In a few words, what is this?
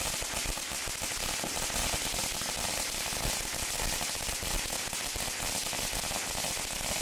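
firecrackers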